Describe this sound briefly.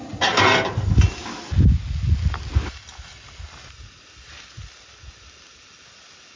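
Chicken and vegetables sizzling in a frying pan on a propane camp stove, a steady hiss.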